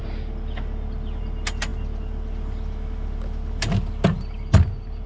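An engine idling steadily, with a few sharp clicks and knocks over it, two about one and a half seconds in and three more near the end.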